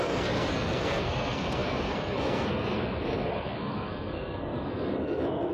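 Jet fighters' engines roaring past, the loud rumble slowly fading and dulling as the aircraft fly away.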